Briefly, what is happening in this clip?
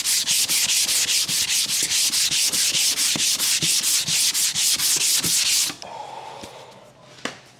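Hand block-sanding of cured body filler on a van's side panel: sandpaper on a sanding block scraping back and forth in quick, even strokes to level the filler along the body line.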